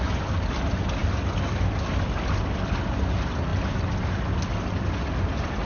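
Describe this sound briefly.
Several bubbler fountain jets in a shallow ornamental pool, water splashing and bubbling steadily.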